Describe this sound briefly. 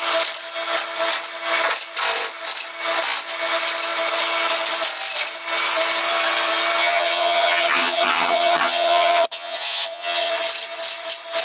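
Hydraulic breaker on a Yanmar mini excavator hammering through a single-layer brick wall, with irregular clattering knocks of breaking and falling brick over the machine's steady hum of several tones.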